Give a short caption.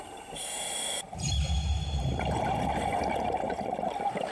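Scuba diver's breathing through a regulator underwater.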